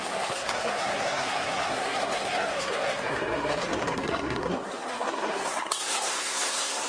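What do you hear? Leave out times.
Steel roller coaster train running at speed: wind buffets the small action-camera microphone over a steady roar of wheels on the track.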